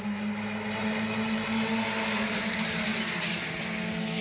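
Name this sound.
race car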